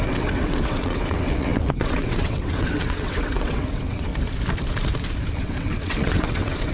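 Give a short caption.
Mountain bike ridden over a dirt trail.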